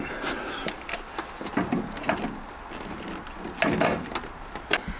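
Irregular clicks, clunks and knocks of hand tools and metal parts in a car's engine bay as a new engine mount is bolted in, with a few heavier knocks about two and four seconds in.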